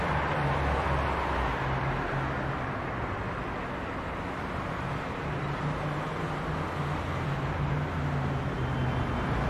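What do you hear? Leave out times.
City street traffic ambience: a steady wash of passing vehicles and road noise with a low engine hum, swelling and easing slowly.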